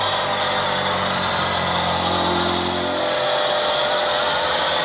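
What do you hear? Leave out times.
Pressure washer running with a snow foam lance, a steady hiss of foam spraying onto a car's bodywork over the hum of the washer's motor.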